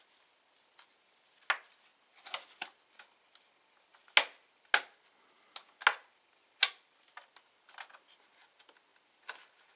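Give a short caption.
Plastic snap clips of a Lenovo Legion Y720 laptop's bottom cover popping loose one by one as a plastic card pries along the seam. About a dozen sharp clicks come at uneven gaps.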